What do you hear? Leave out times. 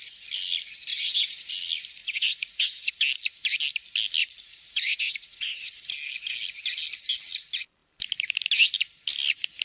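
Swiftlet lure call played for a swiftlet nesting house: dense, rapid, high-pitched twittering chirps of swiftlets.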